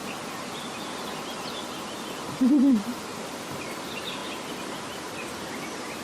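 An African wild dog gives one brief wavering whine, its pitch wobbling up and down, about two and a half seconds in. Faint bird chirps sound in the background.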